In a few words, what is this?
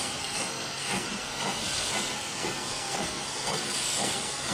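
steam locomotive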